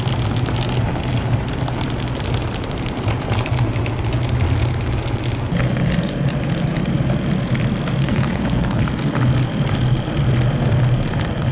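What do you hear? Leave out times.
N-scale model freight train running on the layout: the wagons' small metal wheels clatter in fine, rapid ticks over the track, over a steady low hum from the locomotive's motor and gearing.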